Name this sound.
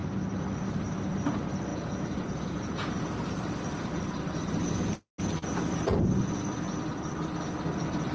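car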